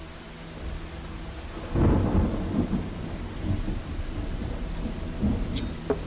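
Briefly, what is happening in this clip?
Thunderstorm: steady heavy rain with thunder.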